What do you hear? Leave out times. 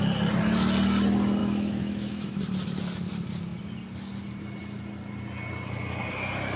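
Engines of motor vehicles passing by, swelling and fading away several times.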